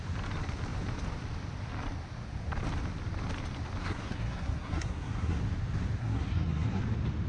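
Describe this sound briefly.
Heavy wind buffeting a camera's microphone on a fast mountain-bike descent, over the rumble of knobbly tyres rolling on a dirt trail. Sharp knocks and rattles from the trail bike come several times as it hits rocks and roots.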